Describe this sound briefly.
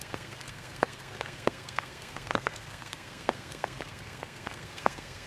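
Steady rain falling through a tree canopy, with many sharp, irregular clicks of single drops striking close by.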